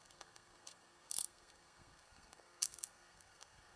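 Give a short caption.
Snow crab leg shells being snipped with kitchen shears and cracked apart by hand: a scattered series of sharp clicks and snaps.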